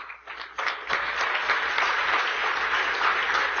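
Audience applauding: dense clapping that starts just after the word "thanks", fills in about a second in and holds steady.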